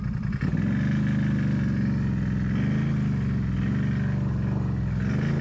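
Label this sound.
vehicle engine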